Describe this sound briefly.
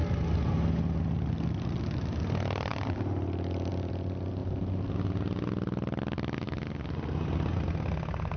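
Motorcycle engines rumbling steadily as bikes ride past.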